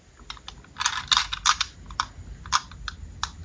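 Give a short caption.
Clicks and light knocks of a small toy fire truck being handled and turned over in the fingers.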